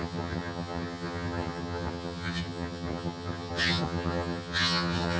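Large aluminium pot of oxtail stew boiling steadily with a constant bubbling hiss. A ladle stirs it, with two short scraping strokes about three and a half and four and a half seconds in.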